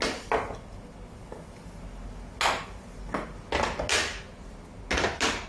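A bamboo caddy holding glass jars being handled and set down on a marble countertop: about eight short knocks and clinks, several in quick pairs, the sharpest about four seconds in.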